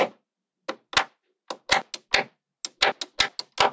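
Small metal magnetic balls clicking as clusters of them snap into place on a block built of magnetic balls: about a dozen sharp clicks with a brief ring, in irregular bunches, with a pause just after the start.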